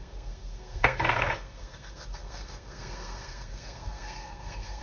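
Hands rubbing carom (ajwain) seeds between the palms to crush them over a bowl of flour: a short rustling rub about a second in, then faint rustling.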